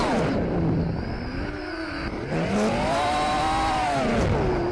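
Armattan Rooster 5-inch FPV quadcopter's 2306 2450 kV brushless motors whining in flight. The pitch drops as the throttle is cut, stays lower and quieter for about two seconds, then climbs again as the throttle comes back and falls once more near the end.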